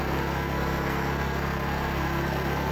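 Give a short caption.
Chainsaw running steadily while ripping a log lengthwise into timber.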